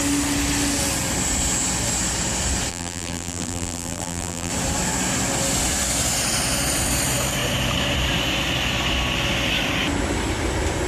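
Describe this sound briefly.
Kobelco SK200 hydraulic excavator's diesel engine running steadily under load while digging mud.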